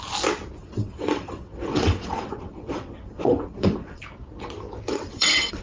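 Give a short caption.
Close-up eating sounds: chewing, with fingers working rice on a plate.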